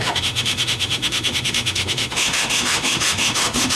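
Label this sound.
power saw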